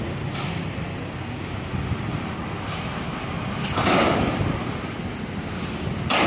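A pile-driving rig at a construction site running, a steady low mechanical rumble. Louder rushing bursts come about a half, three and a half and six seconds in.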